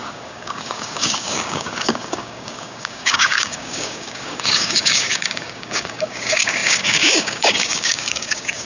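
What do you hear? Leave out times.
Irregular small clicks, crinkles and rustles of things being handled close by.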